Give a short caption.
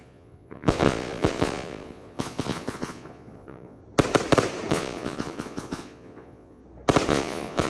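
Fireworks display going off.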